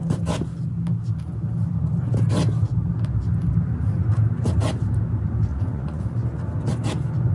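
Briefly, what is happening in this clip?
Needle and yarn pulled through the edge of a knotted rug while hand-stitching the side.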